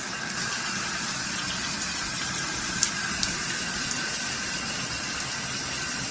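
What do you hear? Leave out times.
Shower running.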